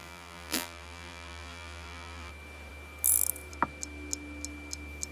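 Soft, evenly spaced ticking like a clock, growing regular in the second half, over a steady low hum and a thin high tone. A few scattered clicks come earlier.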